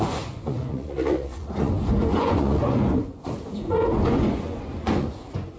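Belongings and cardboard boxes being handled and set down, with rustling and a series of knocks and bumps. The loudest bump comes right at the start, close to the microphone.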